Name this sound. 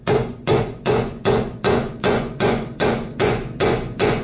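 hammer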